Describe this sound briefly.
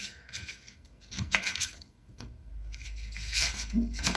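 Paper leaflets rustling and sliding as they are handled, in short, scattered, faint strokes.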